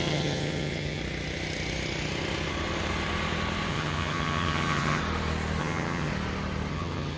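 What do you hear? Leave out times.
Motorbike traffic on a road.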